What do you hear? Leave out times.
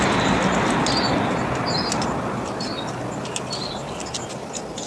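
Outdoor ambience.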